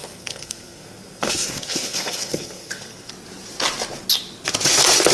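Packing material being handled in a cardboard box: light crinkling of plastic bubble wrap and scattered rustles, then a loud, dense rustle of foam packing peanuts being dug through during the last second or so.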